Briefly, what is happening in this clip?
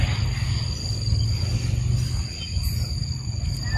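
Outdoor ambience: a steady high-pitched insect drone over a low wind rumble on the microphone.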